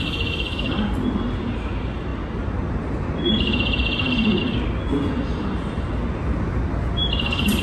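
A platform's recorded bird-chirp guidance sound: a trilling high chirp lasting about a second and a half, repeating three times about every four seconds, over a steady low background hum.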